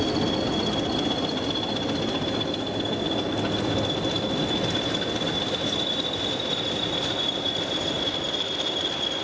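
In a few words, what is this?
train wheels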